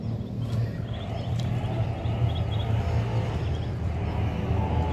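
Ducklings peeping in short, high chirps, scattered mostly through the first couple of seconds, over a steady low hum.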